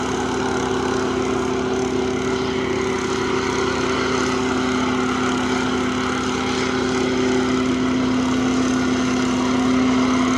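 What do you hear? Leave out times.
Small engine of a portable track machine running steadily at a constant pitch.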